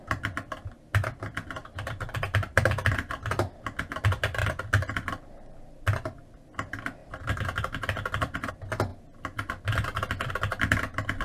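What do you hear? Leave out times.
Typing on a computer keyboard: fast, irregular bursts of keystrokes with short pauses between them.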